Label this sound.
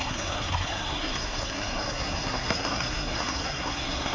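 insects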